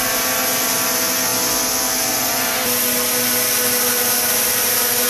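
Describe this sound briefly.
DJI Mini 3 Pro drone hovering on aftermarket AliExpress propellers, whose tips are painted hard plastic instead of the genuine props' rubber.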